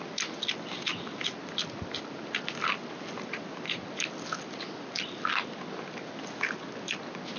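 Biting and chewing kernels off a grilled corn cob: a string of short, crisp crunches coming irregularly, a few a second.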